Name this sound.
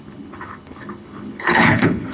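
coin mechanism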